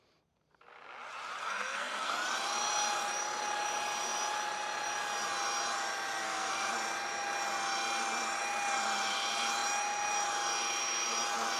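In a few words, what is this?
sander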